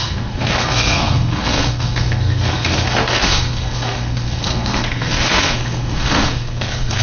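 Brown paper bag crackling and tearing as a Bernese Mountain Dog rips it apart with its mouth. The crackles come in irregular bursts, and the loudest is about five and a half seconds in.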